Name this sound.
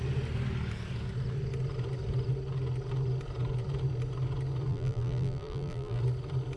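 wind noise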